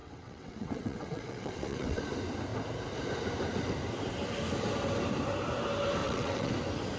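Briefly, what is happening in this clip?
Electric train passing close by without stopping: the rumble builds.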